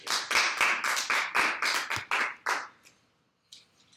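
Hand clapping: about a dozen sharp claps at roughly four a second, stopping about three seconds in, followed by a few faint knocks.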